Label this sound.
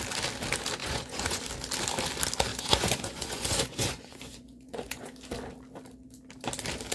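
plastic packaging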